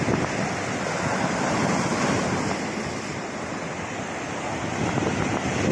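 Rough sea waves washing and breaking against shoreline rocks, with wind buffeting the microphone. The surf gets louder in the last second or so as a wave breaks close by.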